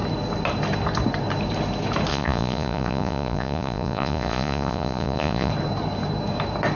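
Wooden spatula stirring a thick, simmering beef spareribs caldereta in a non-stick pot: a steady low bubbling and squishing of the stew, with a few scattered knocks of the spatula against the pot.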